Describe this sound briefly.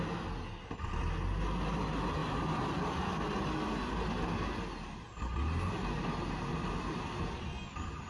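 JCB backhoe loader's diesel engine running under load as the machine pushes and levels soil, its pitch rising and falling with the work and dropping away briefly a few times.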